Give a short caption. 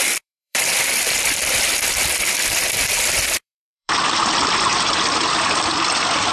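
Muddy floodwater from rain running through a wadi and spilling over a low rock ledge: a steady rush and splash of water, broken by a few brief silent gaps.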